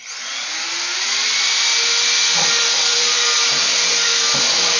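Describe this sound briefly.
Corded electric drill (DWT) spinning up and boring a hole through a white PVC pipe cap.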